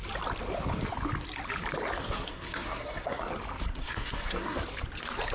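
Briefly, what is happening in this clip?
Inflatable kayak being paddled: the paddle blades dip and splash in the river water, with drips and trickles running off the blades. The strokes come in irregular spells.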